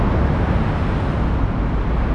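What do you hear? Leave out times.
Steady road and wind noise from a car driving along a mountain road, a constant low rumble.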